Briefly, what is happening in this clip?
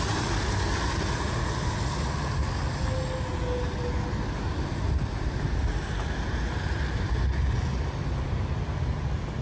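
Street traffic on wet roads: a steady low rumble of car engines.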